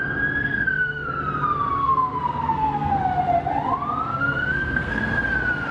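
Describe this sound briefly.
Fire engine's siren wailing.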